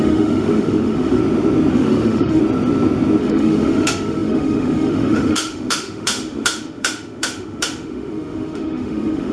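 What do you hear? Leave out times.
A hand hammer striking a slitting chisel into a red-hot steel bar on an anvil, in three runs of sharp ringing blows with pauses between them.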